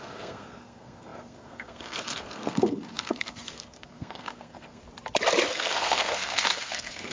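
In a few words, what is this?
fish splashing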